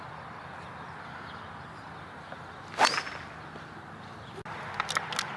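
Golf tee shot: a club swung in a fast rising swish that ends in a sharp crack on the ball with a brief high ring, about two and a half seconds in. A few light clicks follow near the end.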